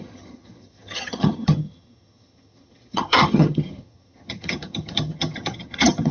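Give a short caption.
Irregular knocks, clicks and scrapes of hand work in a car's engine bay, as tools and parts are handled while the power steering pump is being removed.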